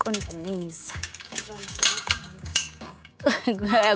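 Metal gate hardware clinking and rattling, a quick run of sharp metallic clicks, as a chain-link gate's latch and chain are worked; voices briefly at the start and end.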